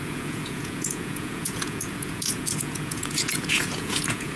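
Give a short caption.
Plastic-and-foil blister pack being handled and a tablet pressed out of it.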